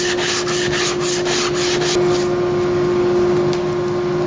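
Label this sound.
table saw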